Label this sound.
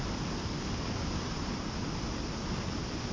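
wind noise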